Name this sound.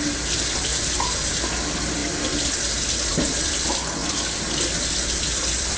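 faucet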